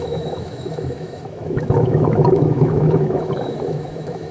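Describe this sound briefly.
Scuba diver breathing through a regulator underwater.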